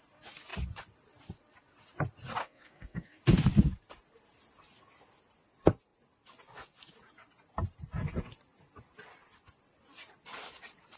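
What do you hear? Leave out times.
Steady high-pitched insect chorus, with scattered knocks and thuds of heavy ulin (Borneo ironwood) boards being lifted, shifted and set down against each other.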